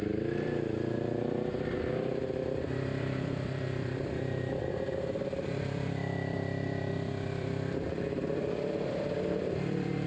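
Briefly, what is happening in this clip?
Kawasaki Ninja 250 Fi's parallel-twin engine, fitted with an R9 aftermarket exhaust, on the move: the engine pitch rises and drops again several times as the bike accelerates and changes gear or eases off.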